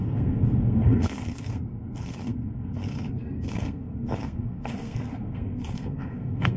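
Stick (arc) welding on a steel cage frame: the arc crackles and sizzles in short bursts, struck again and again roughly every half second to a second.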